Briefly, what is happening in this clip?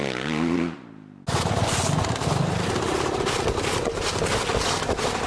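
Dirt bike engine revving hard, its pitch climbing and dropping over and over as the rider works the throttle through the gears.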